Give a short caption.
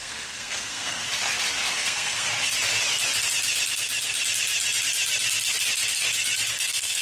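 Battery-powered plastic toy train running on plastic track.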